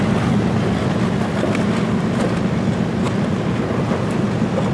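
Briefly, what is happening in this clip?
Four-wheel-drive vehicle's engine running steadily at low revs, with a few light knocks over it.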